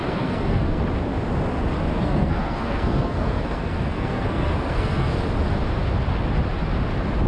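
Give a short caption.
Whitewater rapids rushing and churning around a kayak, a steady roar heard close up, with wind buffeting the microphone.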